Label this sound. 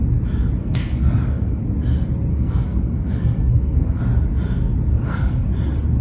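breathing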